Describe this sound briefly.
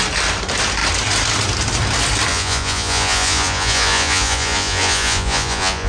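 Dried instant ramen noodle block being crushed by hand inside its sealed plastic packet: continuous crinkling of the wrapper and crackling of the breaking noodles.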